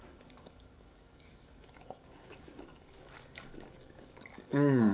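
A person quietly chewing a bite of vegan curry 'beef' stick, with faint small mouth clicks. Near the end comes a loud appreciative 'mmm' sliding down in pitch.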